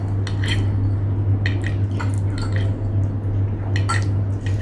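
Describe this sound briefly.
Metal fork clinking and scraping on a ceramic plate while cutting into soft baked lasagna, a scatter of short clicks over a steady low hum.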